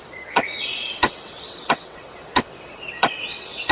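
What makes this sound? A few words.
knocking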